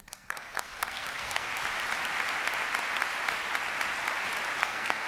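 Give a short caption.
Audience applauding: a few scattered claps.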